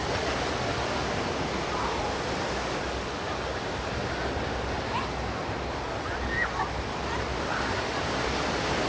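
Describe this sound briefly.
Ocean surf breaking and washing up on a sand beach.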